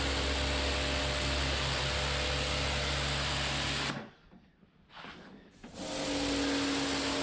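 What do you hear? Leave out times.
Kärcher K7 Full Control pressure washer running and spraying patio slabs: a steady motor-and-pump hum under the hiss of the water jet.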